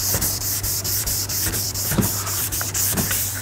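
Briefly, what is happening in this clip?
Wet sanding car paint by hand with 1000-grit wet-or-dry paper on a sanding pad: quick repeated rubbing strokes of abrasive on single-stage paint, a light pass to knock down the 600-grit scratches.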